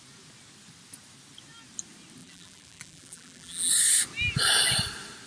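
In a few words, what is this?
shotgun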